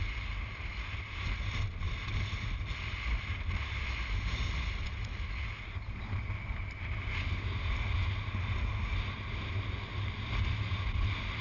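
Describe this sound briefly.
Strong wind buffeting the camera's microphone: a low, fluctuating rumble with a steady hiss above it.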